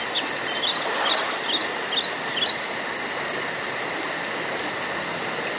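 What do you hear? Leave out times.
Steady insect chorus, a high pulsing trill over a constant thin whine.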